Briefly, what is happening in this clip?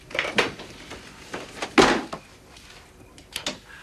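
A string of knocks, thumps and small clatters from objects being handled and set down on a wooden desk.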